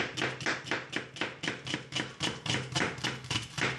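Chef's knife cutting quickly and evenly through an onion and knocking on a plastic cutting board, about four strokes a second, stopping just before the end.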